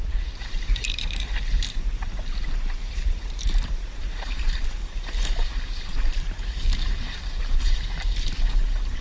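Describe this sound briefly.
Stand-up paddle strokes through calm sea water.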